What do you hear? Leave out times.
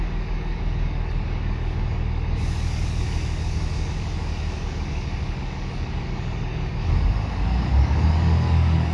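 Class 158 diesel multiple unit running in and standing at the platform, its underfloor diesel engines running.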